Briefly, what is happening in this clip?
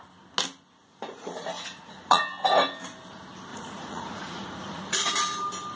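Gas stove burner being lit: a few sharp clicks.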